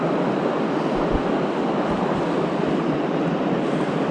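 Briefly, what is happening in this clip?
Steady rush of a fast mountain river, an even hiss of running water.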